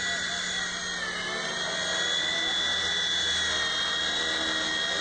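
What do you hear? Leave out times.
Hobbyking FP100 (V911) micro RC helicopter hovering: a high, steady whine of its electric motors and spinning rotor.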